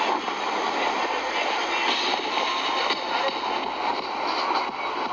Sound effects > Human sounds and actions
walking on the beach.